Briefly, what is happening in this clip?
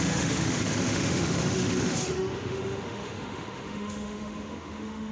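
KAI CC 203 diesel-electric locomotive running light past on a shunting move.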